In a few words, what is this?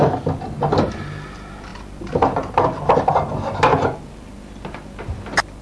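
scuffle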